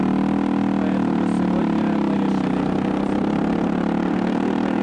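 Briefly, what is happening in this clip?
Motorcycle engine running at a steady speed under a rider and pillion passenger, with wind and road noise.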